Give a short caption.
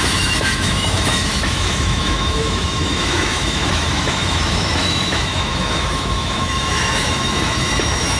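Freight train of boxcars rolling past: a steady low rumble of wheels on rail, with thin high-pitched wheel squeals that come and go.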